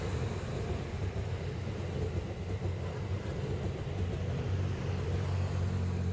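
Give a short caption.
Twilight Express Mizukaze luxury sightseeing train approaching and passing close by: a rising rumble of wheels on rails with a steady low hum, loud for most of the pass.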